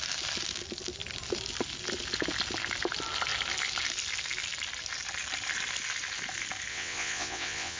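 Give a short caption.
Hot cooking oil with cumin seeds sizzling loudly as boiled potato chunks are slid into the pan.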